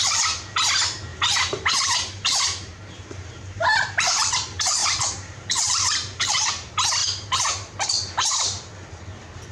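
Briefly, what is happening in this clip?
Newborn macaque crying.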